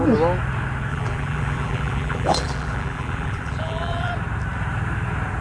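A single sharp crack of a driver clubface striking a golf ball off the tee, about two seconds in, over a steady low hum.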